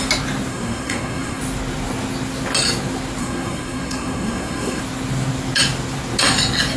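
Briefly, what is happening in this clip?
Metal fork and spoon clinking and scraping against a plate while eating: several separate clinks.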